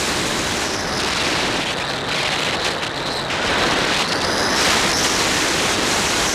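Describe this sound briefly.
Steady rush of air and motor noise picked up by the onboard camera of an RC plane in flight.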